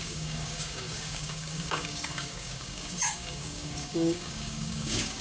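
Wooden spoon stirring meat stew in an aluminium pot, knocking sharply against the pot about three times, over a steady low hum.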